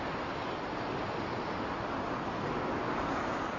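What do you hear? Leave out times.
A passenger train rolling slowly by.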